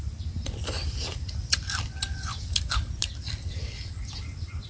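Close-up chewing of a crunchy santol salad with crispy fish: irregular crunches and wet mouth clicks, the sharpest about one and a half seconds in.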